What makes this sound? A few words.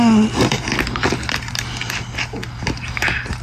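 back scratcher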